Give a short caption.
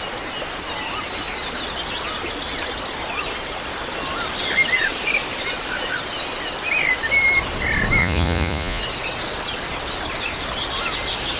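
Many small birds chirping and twittering over a steady outdoor hiss.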